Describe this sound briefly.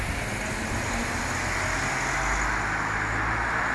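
Cars driving past on a roundabout: engine and tyre noise of passing road traffic, over a steady low engine hum.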